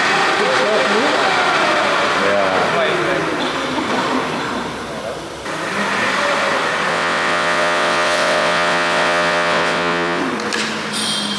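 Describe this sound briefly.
Indistinct voices echoing in a large hall.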